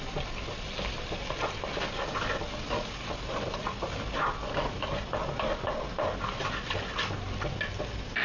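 Wooden spatula stirring and scraping onions, green chilies and curry leaves frying in coconut oil in a heavy black pot, with a soft sizzle under irregular scraping clicks; a few louder scrapes near the end.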